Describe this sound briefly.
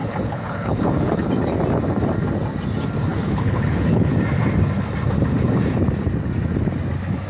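Komatsu D155A crawler bulldozer running close by: its diesel engine is loud and steady, and its steel tracks clank as it works the sand.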